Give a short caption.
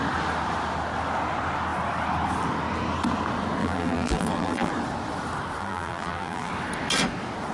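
Several sharp metallic knocks and clanks from a Sundowner aluminium horse trailer's door latch and door as it is opened and someone steps inside.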